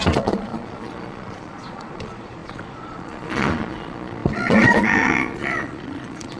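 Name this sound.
clam shells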